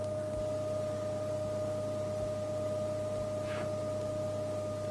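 Steady, unwavering single-pitch whine with a fainter higher tone and a low hum beneath it: constant electrical background noise in the recording, with no other clear sound.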